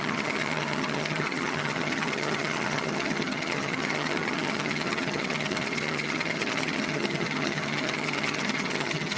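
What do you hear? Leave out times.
Miniature live-steam locomotive, a model of a Midland Compound, running steadily along a raised track, its exhaust and running gear making a continuous dense mechanical clatter with small clicks from the wheels on the rails. Heard close up from the riding truck behind it, with a faint steady high tone throughout.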